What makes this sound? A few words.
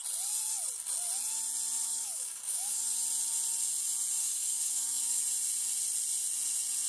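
slot car motor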